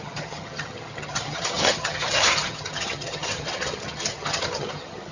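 Plastic snack packets and small goods rustling and clicking as they are handled and set on store shelves, in a quick irregular patter, with a faint short call about four and a half seconds in.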